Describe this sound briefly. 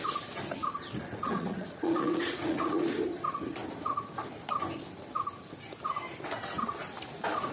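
Eating by hand: fingers mixing rice and curry on a plate, and chewing, in irregular soft bursts.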